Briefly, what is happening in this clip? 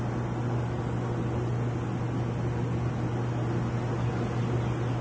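Aquarium air pump humming steadily, with a stream of fine bubbles from an air stone.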